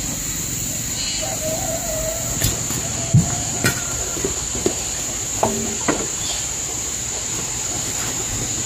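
Insects droning steadily at a high pitch, with a handful of faint sharp knocks about two to six seconds in.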